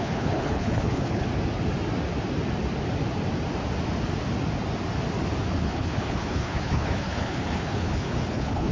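Steady rush of sea surf breaking and washing up a pebble beach.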